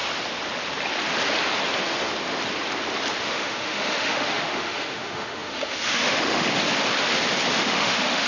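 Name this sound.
ocean waves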